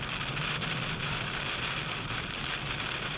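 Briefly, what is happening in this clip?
Heavy rain hitting a car's windshield and roof, heard from inside the moving car, over a steady hum of tyres on the wet road and engine.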